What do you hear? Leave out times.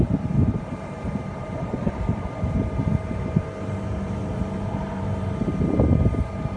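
Wastewater aeration tank with diffuser discs: air rising through the water, which churns and bubbles at the surface with irregular louder gurgling surges, over a steady mechanical hum.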